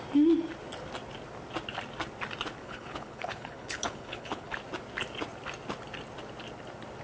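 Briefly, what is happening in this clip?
Close-up eating.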